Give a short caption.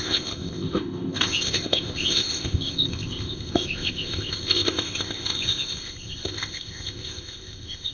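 Brood of baby chicks peeping, a steady stream of short high chirps.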